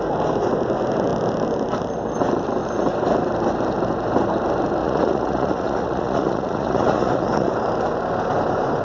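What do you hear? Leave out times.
City bus driving, its engine running and tyres rolling on asphalt, heard from on board as a steady noise.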